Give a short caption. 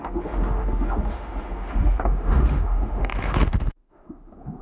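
Seawater rushing and splashing over a surfboard-mounted action camera, with heavy low buffeting.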